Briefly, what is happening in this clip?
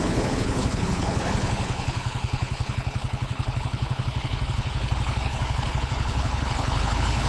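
Excavator's diesel engine running steadily with a continuous low throb.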